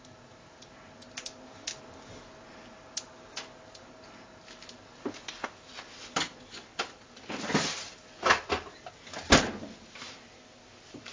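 Kitchen handling sounds as mayonnaise is squeezed from a soft plastic tube over a bowl of stir-fry: scattered small clicks and taps over a faint steady hum that stops about halfway, then several louder knocks and a short clatter in the second half.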